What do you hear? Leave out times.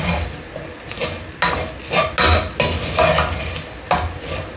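Wooden spatula stirring and scraping onions and ground spice masala around the bottom of a metal pressure cooker, in irregular strokes, with sizzling in the oil. The masala is being sautéed until the raw smell of the spices cooks off.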